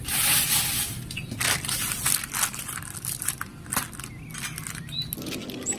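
Thin clear plastic bag crinkling and rustling in irregular bursts as its knotted top is worked open by hand. The loudest burst comes about half a second in.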